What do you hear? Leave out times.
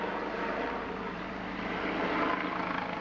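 Police helicopter flying overhead: a continuous rotor thrum and turbine tone that stays steady throughout, shifting slightly in pitch and loudness as it passes over.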